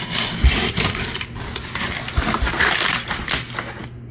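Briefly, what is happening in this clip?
Crinkling and rustling of crumpled kraft packing paper and a foil bubble-insulated liner being handled inside a cardboard box, with cardboard flaps scraping and many small crackles.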